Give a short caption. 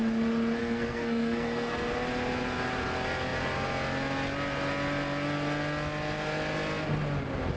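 BMW E30 SpecE30 race car's 2.5-litre straight-six heard from inside the cockpit under racing load.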